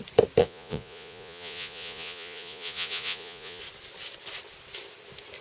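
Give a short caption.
Metal brake-caliper parts, an anchor and bolt, handled on a tabletop: a light click.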